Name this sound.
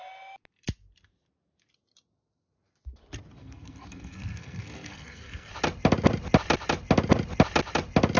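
toy car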